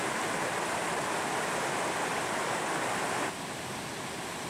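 Steady rushing of a mountain stream. It drops suddenly to a lower level about three-quarters of the way through.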